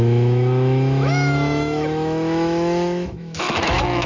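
BMW 318is 1.8-litre four-cylinder engine held at high revs, its pitch climbing slowly, with a short high squeal over it about a second in. The sound cuts off abruptly near the end and gives way to a noisy jumble.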